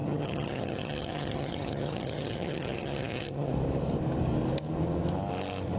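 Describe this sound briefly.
Autocross buggy engine heard onboard at race pace, revving up and down repeatedly through the corners and shifts, with other buggies' engines running close by.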